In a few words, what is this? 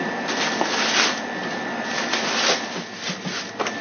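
kitchen clatter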